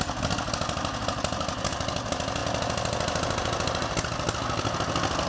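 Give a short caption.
1949 John Deere Model M tractor's vertical two-cylinder gasoline engine running steadily while the tractor is driven slowly over gravel, with a rapid, even beat of exhaust pulses.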